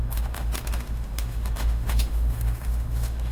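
Thin plastic packaging crinkling as it is handled, in quick irregular crackles and clicks.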